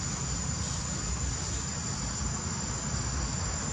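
Steady high-pitched insect drone, one unbroken thin tone, over a low rumble.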